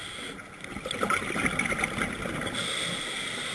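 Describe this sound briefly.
A scuba diver's regulator breathing, heard underwater through the camera housing.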